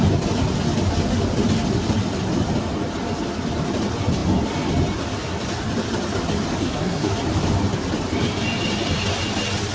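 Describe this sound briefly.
Steady road noise inside the cab of a Suzuki New Carry pickup driving in heavy rain: engine, tyres on the wet road and rain on the body and windscreen.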